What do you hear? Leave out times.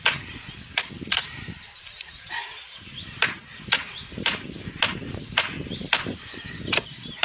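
A long-handled hammer driving plastic felling wedges into the cut of a large tree.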